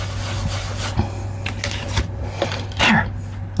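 Paper towel swirled and rubbed over a paper mask on cardstock to blend in white ink: a soft scuffing with a few light paper clicks and rustles as the mask is handled and lifted off. A brief voice sound comes about three seconds in.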